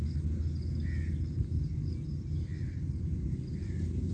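Outdoor ambience: a steady low rumble with faint short chirps repeating about every second and a half.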